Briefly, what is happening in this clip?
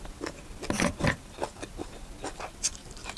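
Close-miked eating sounds: crisp bites of raw cucumber and chewing of spicy chicken curry with rice, many sharp crunchy clicks throughout.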